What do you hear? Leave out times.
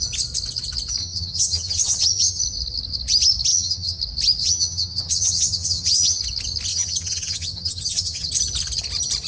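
Sunbirds chirping: a rapid, continuous run of short, high chirps and twitters, over a steady high-pitched hum.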